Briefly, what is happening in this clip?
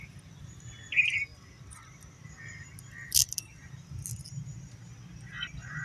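Many domestic pigeons cooing together in a crowded loft, with scattered flapping of wings.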